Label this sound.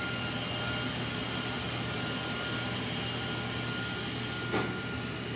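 hum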